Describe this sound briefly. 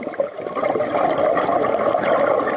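Scuba breathing through a regulator, heard underwater.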